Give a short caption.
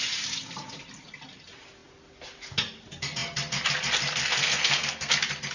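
Kitchen tap running into a stainless steel sink to rinse fruit in a mesh strainer.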